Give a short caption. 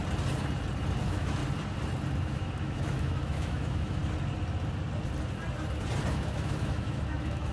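City transit bus driving, heard from inside the passenger cabin: a steady low drone of engine and road noise with a faint high whine and a few brief rattles.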